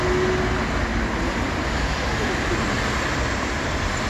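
Steady road traffic noise, a loud, even rumble weighted to the low end.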